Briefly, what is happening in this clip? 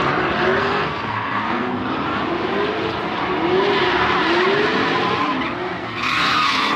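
Drift cars' engines revving hard, their pitch rising and falling again and again, over a steady screech of tyres sliding.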